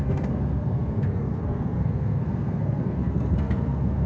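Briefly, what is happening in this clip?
Caterpillar C13 diesel engine of a NABI 40-SFW transit bus, heard from the rear seats inside the bus.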